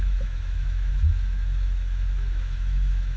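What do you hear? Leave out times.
Aluminium fishing boat under way at low speed: a steady low rumble from its outboard motor mixed with wind on the microphone.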